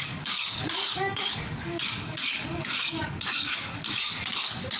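A ladle scraping and stirring thick wheat halwa round a heavy pan in repeated strokes, about two a second. The halwa is cooked to the point where, with ghee added, it gathers on the ladle and no longer sticks to the pan.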